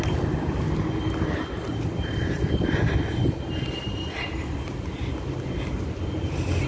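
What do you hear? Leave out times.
Outdoor street ambience: distant road traffic over a steady, uneven low rumble.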